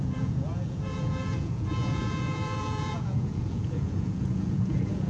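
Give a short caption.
Steady low engine and road rumble heard from inside a moving vehicle.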